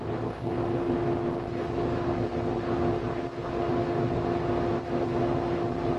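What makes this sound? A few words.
dust collector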